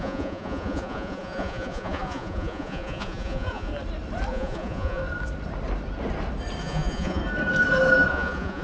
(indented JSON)
{
  "title": "Poznan, Jerzyce district, near Theater Bridge - trams and protesters",
  "date": "2012-11-15 17:54:00",
  "description": "sounds of passing trams, people going in all directions and a few words protesting against price increase of public transportation tickets",
  "latitude": "52.41",
  "longitude": "16.91",
  "altitude": "78",
  "timezone": "Europe/Warsaw"
}